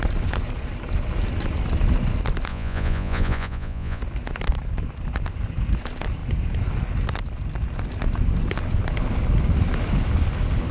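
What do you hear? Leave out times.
Mountain bike riding over a rocky dirt trail: tyres crunching on dirt and gravel and the bike rattling, with many sharp clicks and knocks over a steady low rumble of wind on the microphone.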